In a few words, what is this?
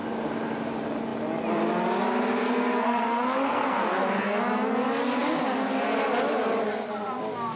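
race cars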